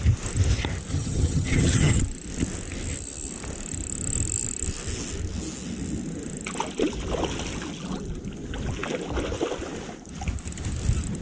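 Wind rumbling on the microphone, with small splashes from a hooked fish struggling at the surface and a couple of louder low knocks about one and a half seconds in.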